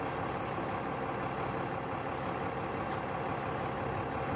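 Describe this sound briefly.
Heavy diesel engine running steadily, its deeper rumble rising and dropping back a few times as the load changes. A couple of sharp metallic clanks stand out over it.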